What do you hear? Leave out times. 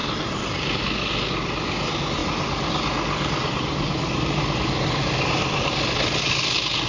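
Alco diesel locomotives 4490 and 4520 hauling a passenger train toward the listener, their engines a steady low drone that grows gradually louder.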